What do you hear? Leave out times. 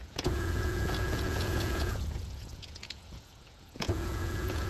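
CK10 cylinder honing machine honing a cylinder bore of a Sprinter engine block under a flow of honing oil: a steady motor hum with a low rumble and a faint whine.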